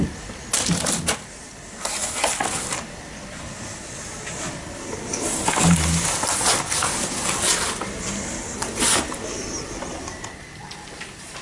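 A folded sheet of paper rustling and crackling as it is handled and laid down, in irregular spells with a few sharp clicks.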